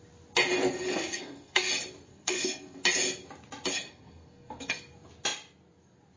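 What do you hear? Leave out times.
Metal spatula scraping and clinking on a flat roti griddle (tava) as roasted green chillies are cleared off it.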